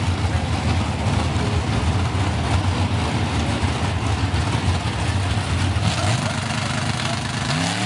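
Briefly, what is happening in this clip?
Drag-racing engines rumbling heavily at the starting line.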